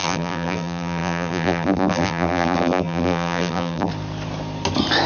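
A few sharp knocks and scuffs of handling on an aluminum boat, over a steady low hum.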